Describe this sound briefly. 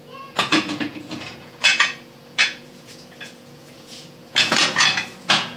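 Metal pots, pans and lids clinking and clattering on a gas stove as they are handled: a few separate sharp clanks.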